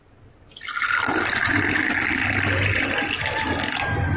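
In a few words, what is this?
water pouring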